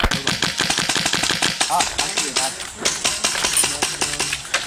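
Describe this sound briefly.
Airsoft gunfire.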